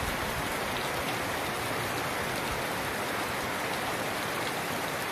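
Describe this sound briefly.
Steady rain falling on dense garden foliage, an even hiss that holds level throughout, with faint scattered drop ticks.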